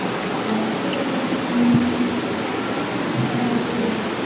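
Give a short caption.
Steady background hiss from the recording microphone, with a few faint low sounds.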